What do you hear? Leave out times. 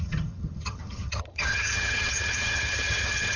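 A Vevor 7x14 mini lathe facing off a shoulder on a steel part.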